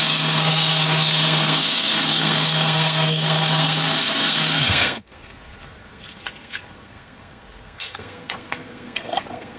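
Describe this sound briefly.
Belt grinder running steadily, its abrasive belt hissing as a metal soft jaw is pressed against it and ground, over a steady motor hum.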